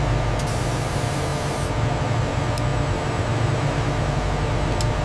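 Steady mechanical hum with a hiss over it. A brighter hiss comes in about half a second in and lasts about a second, and two faint ticks follow later.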